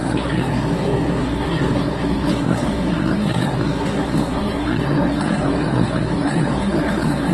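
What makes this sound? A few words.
machine hum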